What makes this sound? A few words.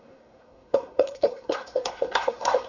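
clapping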